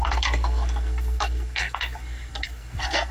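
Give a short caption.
Scattered light crackles and clicks from a pressed pu-erh tea cake and its paper wrapper being handled, over a low steady hum.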